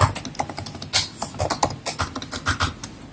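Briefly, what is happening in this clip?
Typing on a MacBook Pro's butterfly-switch keyboard: faint, irregular key clicks.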